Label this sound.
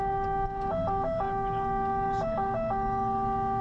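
siren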